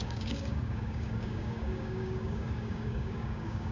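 Steady low rumble of restaurant background noise, with a few brief clicks of a knife and fork against the plate near the start.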